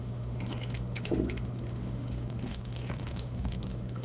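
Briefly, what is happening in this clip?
Close-miked eating sounds: a spoon stirring and scooping sticky rice mixed with snow crab innards and sesame oil in a bowl, and wet, squelching chewing with frequent sharp clicks and smacks. A steady low hum runs underneath.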